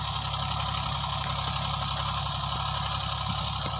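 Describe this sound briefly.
Mahindra 265 DI XP tractor's three-cylinder diesel engine running steadily while it pulls a rotavator through tilled soil.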